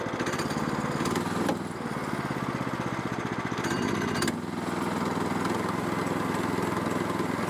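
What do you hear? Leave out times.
Small gas engine of a Woodland Mills HM122 portable band sawmill running just after starting, its speed shifting as the throttle is opened and eased back.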